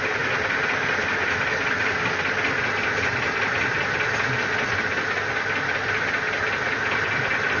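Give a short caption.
Metal lathe running with a shock absorber body spinning in its chuck while a cutting tool is fed in to cut the tube open: a steady mechanical whir and rattle with a constant whine.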